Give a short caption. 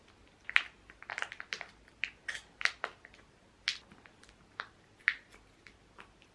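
Cat licking and smacking at a squeeze-stick liquid treat.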